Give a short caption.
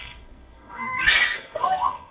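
A cat yowling: three long drawn-out calls in a row, after a short loud noisy burst.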